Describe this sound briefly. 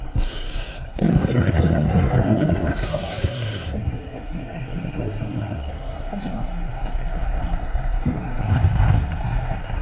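Scuba diver's breathing through a regulator, heard underwater.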